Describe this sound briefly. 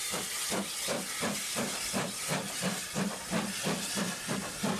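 Steam locomotives working a train past at speed: a long run of chuffing exhaust beats over the hiss of escaping steam.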